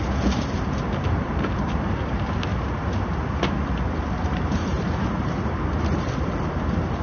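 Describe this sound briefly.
Steel snow chains clinking and jangling as they are worked around a truck's drive-wheel tyre.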